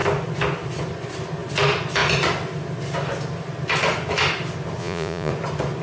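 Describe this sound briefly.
Aluminum wing rib flange being bent with a hand tool to take the bow out of the rib: a series of separate clicks and clacks of metal on metal.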